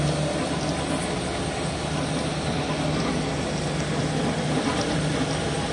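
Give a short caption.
MakerBot 3D printer printing: its stepper motors hum in short tones that start, stop and change pitch as the print head moves back and forth, over the steady whir of the cooling fans.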